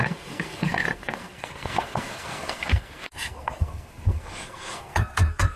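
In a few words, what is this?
pouring water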